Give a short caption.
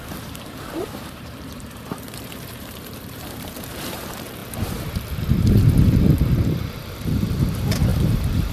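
Small fish being shaken out of a mesh fish trap into a metal bucket, with light scattered taps and rustling of the net.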